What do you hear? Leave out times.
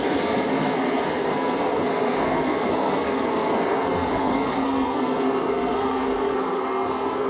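ÖBB passenger train, an electric locomotive hauling coaches, passing at speed.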